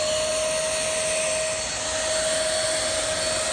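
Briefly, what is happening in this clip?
Handheld electric paint spray gun running while spraying clear polyurethane: a steady whine whose pitch dips briefly again and again, with two short breaks.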